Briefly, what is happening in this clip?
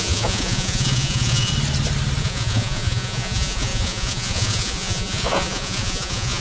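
Steady street-stall background noise: a low hum of traffic under an even hiss.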